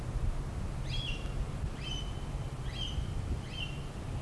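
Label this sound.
bird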